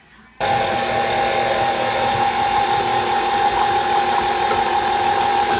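Electric stand mixer motor running at a steady speed, mixing the cookie ingredients; it starts suddenly about half a second in.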